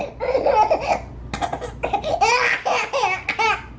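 A baby fussing and crying in short broken bursts, mixed with laughter.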